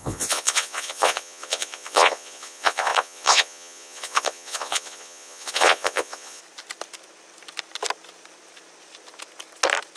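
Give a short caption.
Irregular sharp knocks, clicks and snaps of stony ground being cleared by hand, a few sharper strikes among them.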